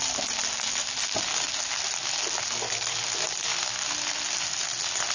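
Egg fried rice sizzling and crackling steadily in a frying pan over a high gas flame.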